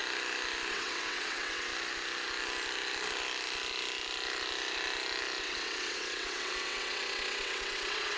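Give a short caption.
Cordless electric dog clippers running with a steady buzz as they are worked through a small dog's coat.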